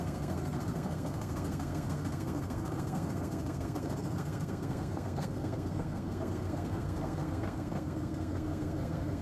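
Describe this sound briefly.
A railcart's engine running steadily while the cart rolls along the rails: a continuous, even rumble.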